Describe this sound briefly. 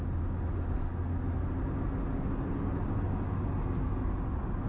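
Steady car road noise heard inside the cabin while driving along a city street: a low rumble of engine and tyres on asphalt.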